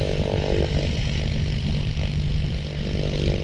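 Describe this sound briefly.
A steady engine drone.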